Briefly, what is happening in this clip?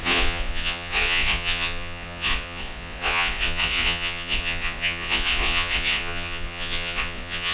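Typing on a computer keyboard.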